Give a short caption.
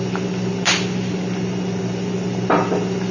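Water bubbling at a boil in a stainless steel pot as fish sauce is poured in from a bottle.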